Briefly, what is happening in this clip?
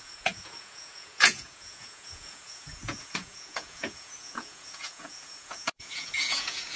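Steady high-pitched chirring of insects, with scattered sharp knocks and clicks of bamboo being handled.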